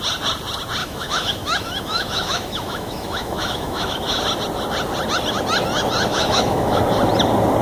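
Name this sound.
bird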